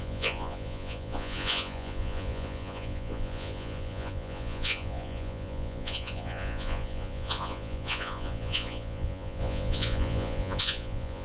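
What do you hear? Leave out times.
Close-up biting and chewing of a crisp-baked flatbread sandwich stuffed with vegetables (cai jia mo): sharp, irregular crunches of the crust and wet mouth sounds as it is chewed.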